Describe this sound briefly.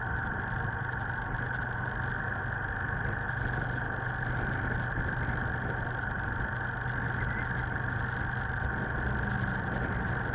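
Motorbike engine running steadily while riding along a road, with road and wind noise, heard from a camera mounted on the moving bike.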